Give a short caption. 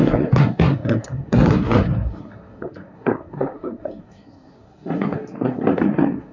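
Fireworks shells bursting in a long run of booms and bangs, each fading away.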